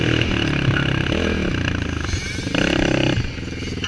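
Suzuki LT-R450 quad's single-cylinder four-stroke engine under a riding load, its revs falling and rising several times as the throttle is worked, with surges about two seconds in and again near the end.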